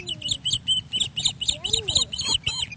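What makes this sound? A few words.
chirping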